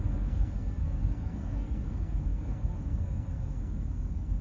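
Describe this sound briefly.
A car driving along city streets: a steady low rumble of engine and tyre road noise.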